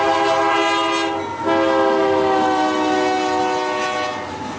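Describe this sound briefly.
Train horn sounds.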